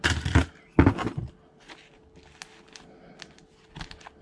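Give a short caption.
Hands working potting soil around seedlings in thin black plastic cell trays: scattered soft soil rustles and small plastic clicks and crackles.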